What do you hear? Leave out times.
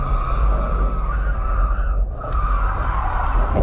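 Dashcam sound of a vehicle running off the road.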